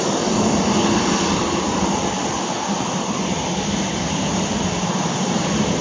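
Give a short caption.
Boeing 737-800's CFM56-7B turbofan engines running at low taxi power as the airliner taxis past.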